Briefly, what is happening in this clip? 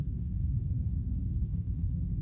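Fine-tooth plastic comb scratching across a flaky, dandruff-covered scalp in short hair, in quick repeated strokes, over a steady low rumble.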